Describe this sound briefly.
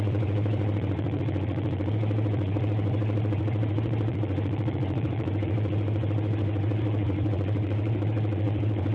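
1986 Oldsmobile Cutlass engine running steadily shortly after a cold start.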